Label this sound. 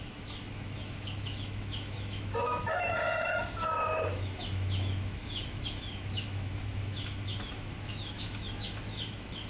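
rooster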